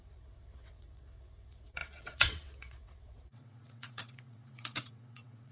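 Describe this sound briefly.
Fillet knife cutting and scraping through a large trout's flesh and bones on a cutting board, with a paper towel rustling in the gripping hand. Irregular short scrapes and clicks.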